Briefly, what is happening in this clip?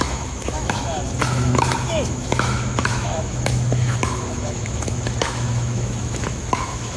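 Pickleball play: hard paddles hitting the plastic ball, with the ball bouncing on the court.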